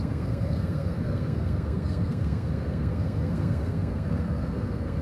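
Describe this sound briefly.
Cabin noise inside an Airbus A380 during its descent: a steady rumble of engines and airflow with a faint steady whine.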